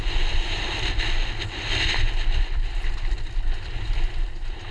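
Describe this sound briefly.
Wind buffeting the microphone of a camera riding on a downhill mountain bike, over the rumble and hiss of knobby tyres rolling down a dirt and gravel trail.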